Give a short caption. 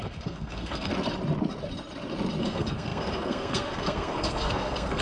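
Horse-drawn wooden rig loaded with hay rattling, creaking and clanking as it is pulled along, with irregular knocks.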